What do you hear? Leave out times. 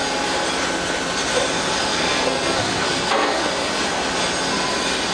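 Metal-chip compression machine running, making a steady loud mechanical noise with a few light knocks.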